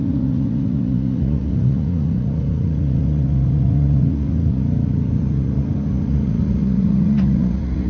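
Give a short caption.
Dodge Challenger R/T's 5.7-litre HEMI V8 cruising steadily at low speed, heard from inside the cabin as a low, even engine drone with small throttle changes, over tyre noise on a wet road.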